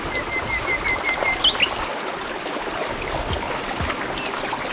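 Mountain stream running steadily. Over it a small bird gives a quick series of about eight short chirps at one pitch, followed by a couple of short rising notes.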